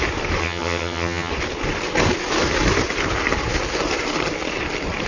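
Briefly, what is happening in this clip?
Wind buffeting the microphone of a rider's camera on a mountain bike, over the hiss of tyres on a wet, muddy trail. The bike rattles and knocks many times over rough ground.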